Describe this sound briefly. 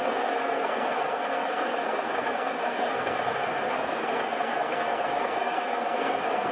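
Horizontal milling machine running with a steady loud hum and rattle.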